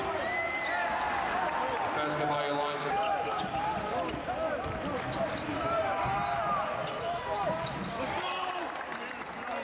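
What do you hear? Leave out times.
Live basketball game sound on a hardwood court: many short sneaker squeaks, the ball bouncing, and players' voices calling out. There is little crowd noise.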